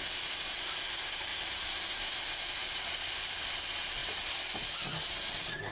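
Kitchen faucet running into a plastic tub, filling it with water: a steady hiss of water splashing in the tub, which stops near the end.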